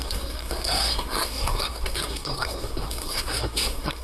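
Close-up chewing of crunchy stir-fried velvet antler mushrooms: a quick, irregular run of short crisp crunches and mouth clicks.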